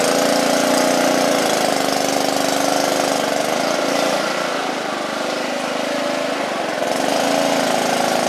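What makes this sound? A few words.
boat motor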